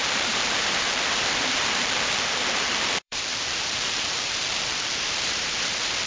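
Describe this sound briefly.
Waterfall pouring over rock into a pool: a steady rushing of falling water.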